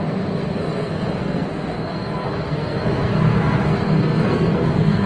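Jet aircraft engines running with a steady rumble and a thin high whine, getting louder about three and a half seconds in.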